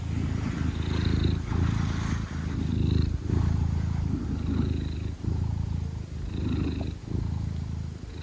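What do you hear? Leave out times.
An 18-year-old domestic cat purring close to the microphone.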